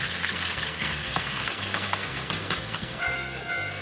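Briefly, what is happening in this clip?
Plarail toy Shinkansen trains running close by on plastic track: a steady clattering rattle of their small battery motors and wheels on the plastic rails, with many small clicks.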